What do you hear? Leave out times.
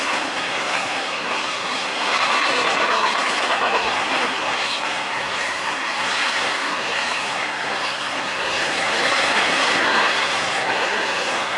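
Intermodal freight train cars rolling past at speed: a steady rumble of steel wheels on rail with a clickety-clack of wheels over rail joints, swelling louder now and then.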